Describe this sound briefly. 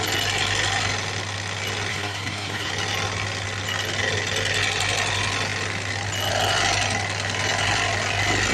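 Sewing machine stitching embroidery in a wooden hoop.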